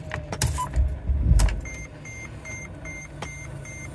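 Keys jangling with a few knocks, then a van's dashboard warning chime beeping rapidly and evenly, about two and a half beeps a second, starting a little under two seconds in.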